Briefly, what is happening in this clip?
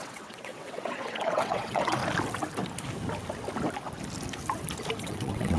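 Paddle strokes splashing in lake water and water lapping around a canoe, with scattered small knocks, uneven in strength.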